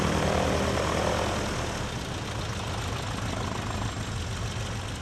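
Boeing Stearman biplane's radial engine idling with the propeller turning, a steady low beat that slowly grows quieter over the last few seconds.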